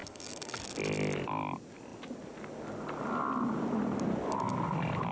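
American bison calling: two short, low calls, one right at the start and one about a second in, followed by fainter calling.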